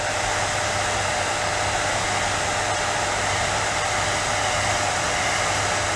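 Hot-air blower switched on at the start and running steadily, a rush of air with a faint steady whine, heating the adhesive that holds an iPad Air's cracked digitizer glass.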